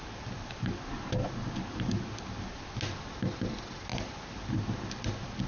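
A lock pick working the pin tumblers inside an old five-pin padlock: a string of light, irregular clicks and taps, the sharpest about two and a half and three and a half seconds in.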